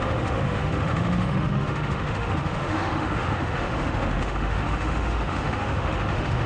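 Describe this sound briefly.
Electric sugarcane juice press running steadily as sugarcane stalks are fed through its steel rollers.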